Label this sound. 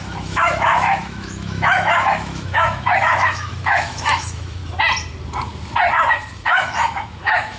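dog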